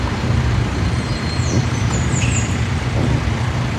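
Steady low outdoor background rumble, with a few faint high chirps about halfway through.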